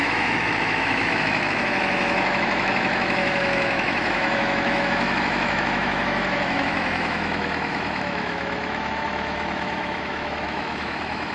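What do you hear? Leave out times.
Diesel engines of a Hitachi excavator and a Massey Ferguson tractor running together.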